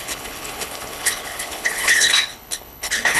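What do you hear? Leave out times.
Soy sauce sizzling loudly as it hits a hot, oiled pan of browned chicken wings.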